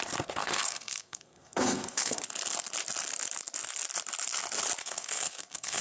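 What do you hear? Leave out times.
Wrapper on a trading-card box being torn open and crumpled by hand.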